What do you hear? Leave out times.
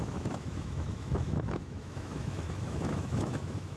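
Wind buffeting the microphone of a motorcycle riding at highway speed, with the rush of the bike and road underneath.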